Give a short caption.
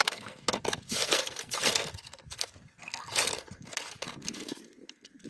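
Wet rough agate and quartz stones and gravel clattering and scraping against a perforated metal sieve as gloved hands rake and turn them, in bursts with short pauses.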